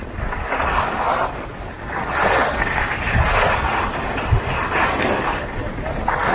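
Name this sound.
skis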